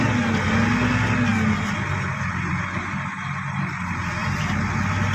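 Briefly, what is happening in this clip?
Crawler bulldozer's diesel engine running steadily under load as the machine pushes through wet soil.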